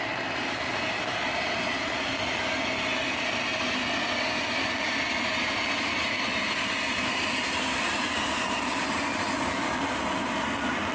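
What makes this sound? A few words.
freight train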